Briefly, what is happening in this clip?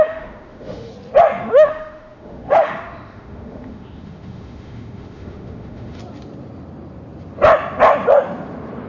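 Husky barking repeatedly at a deer, in quick groups of two or three sharp barks.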